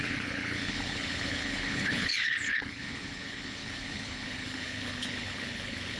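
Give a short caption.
Honda Africa Twin XRV750's V-twin engine running on a gravel descent, its pitch rising and falling with the throttle over a steady rushing noise.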